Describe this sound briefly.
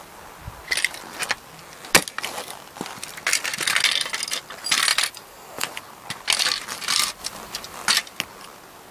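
Hiking boots stomping on and grinding a toy model car into concrete: irregular sharp cracks as the plastic body snaps, with gritty crunching and scraping of the broken fragments under the soles between them.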